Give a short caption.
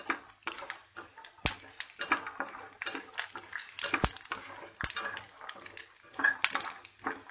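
Wooden spatula stirring raw peanuts frying in a stainless steel pan: quick scrapes and knocks against the metal and the nuts rattling, over a light sizzle.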